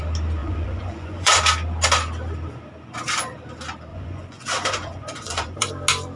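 Sharp metallic clicks and clinks of a hand tool and steel parts as the kick-start lever is fitted and bolted onto a Kawasaki Fury 125 engine, coming at irregular intervals with the loudest knock about one and a half seconds in.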